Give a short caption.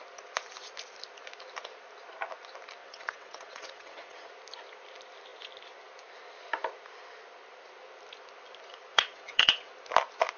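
Close-miked chewing of a baked clay bar: clusters of sharp crunches and crackles, with quieter spells of fewer crunches between bouts.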